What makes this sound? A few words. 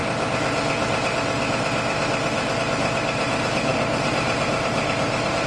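diesel locomotive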